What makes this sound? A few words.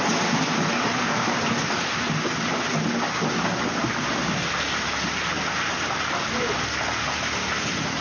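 dump truck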